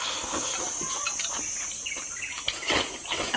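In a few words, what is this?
insects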